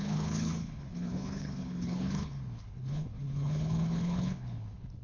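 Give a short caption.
Heavy off-road truck loaded with firewood grinding through soft mud, its engine revving up and down again and again under load.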